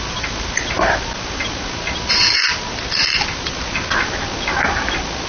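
Soldering iron melting flux-cored solder onto the top of an 18650 lithium-ion cell: two short hissing sizzles about two and a half and three seconds in, with a few light clicks around them.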